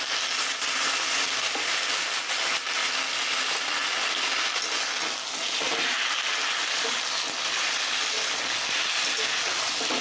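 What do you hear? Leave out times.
Drumstick, pumpkin and potato pieces with ginger-garlic paste sizzling in hot oil in a metal wok. A flat metal spatula stirs them, scraping and knocking now and then against the pan.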